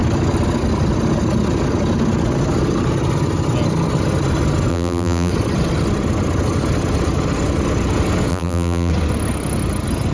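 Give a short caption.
Mariner 3.3 hp single-cylinder two-stroke outboard motor running steadily, freshly serviced with a cleaned carburettor and new spark plug.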